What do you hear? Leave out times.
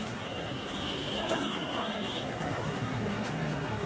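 Street traffic noise with people talking in the background.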